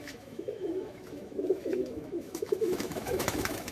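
Domestic pigeons cooing repeatedly in a loft, with a burst of sharp clattering near the end.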